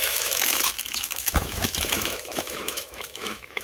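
An orange sandwich cracker being bitten and chewed: irregular crisp crunching, with one sharper crunch about one and a half seconds in.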